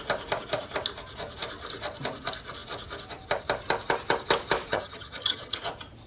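Hand-pushed wood chisel scraping and paring the bottom of a narrow slot in a board, in quick repeated strokes of about four or five a second. The strokes grow fainter in the middle, come back stronger, then stop shortly before the end.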